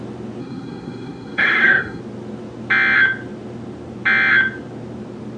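Three short bursts of Emergency Alert System end-of-message data tones from a NOAA Weather Radio broadcast, each about half a second long with a little over a second between them, marking the end of the alert message.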